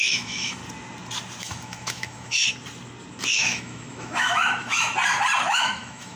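Dog yapping: a few short, high-pitched barks, then a quick run of yelps near the end.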